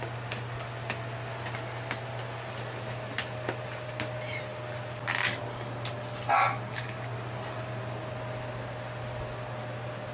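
A steady high-pitched trill, pulsing several times a second, runs over a low steady hum. Two short handling noises stand out about five and a half and six and a half seconds in, the second the louder.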